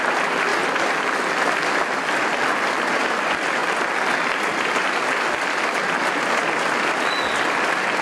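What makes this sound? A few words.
applause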